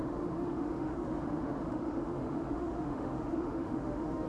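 Steady cabin noise of a Boeing 737-800 in flight, heard from inside the cabin: the constant drone of its CFM56 turbofan engines and rushing air, with a strong low hum.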